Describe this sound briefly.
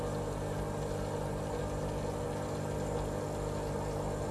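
Steady low hum with several steady low tones, unchanging throughout.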